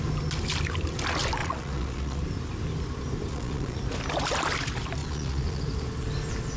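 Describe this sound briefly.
Water sloshing and splashing around a float tube.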